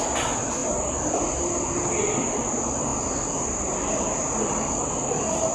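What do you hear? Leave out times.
A steady high-pitched background whine or trill over low room noise.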